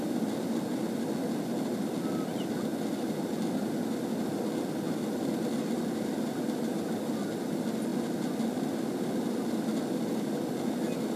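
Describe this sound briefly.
Airliner cabin noise in flight: jet engines and airflow heard from a window seat as a steady, even low rumble that does not change.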